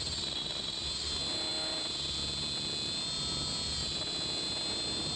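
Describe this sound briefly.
Electric RC helicopter (Rave 90 ENV) heard from its own tail boom: a high-pitched whine from the electric motor and gear drive over rotor noise, the pitch wavering with the flying.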